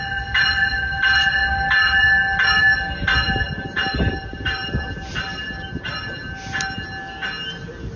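Railroad grade-crossing bell ringing, about one and a half strikes a second, each strike leaving a bright ringing tone. A low train rumble runs beneath it. The bell stops near the end.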